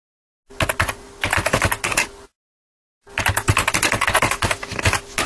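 Typing on a computer keyboard: rapid key clicks in two bursts, the first about a second in and the second starting about three and a half seconds in.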